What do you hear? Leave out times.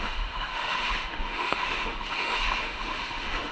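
River water rushing over rocks, a steady hiss, with a few faint knocks.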